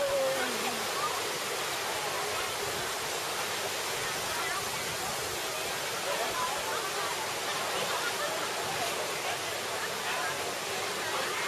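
Steady rush of water splashing into a pool, with people wading and splashing in it and voices of children and adults chattering underneath.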